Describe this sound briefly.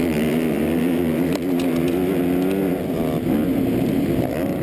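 Four-stroke motocross bike engine at hard throttle, its pitch rising and falling through gear changes, heard up close from the rider's helmet.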